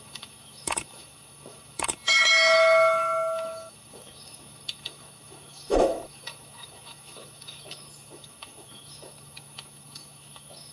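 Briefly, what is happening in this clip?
Metal hand tools working the rocker arms of a Komatsu grader's six-cylinder diesel cylinder head during valve-clearance adjustment.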